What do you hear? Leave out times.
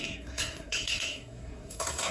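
Spoon and cup clinking and knocking as syrup is spooned into a latte.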